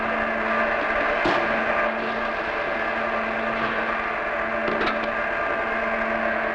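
Steady hum of factory machinery, several held tones droning together, broken by a light knock about a second in and a couple more about four and a half seconds in.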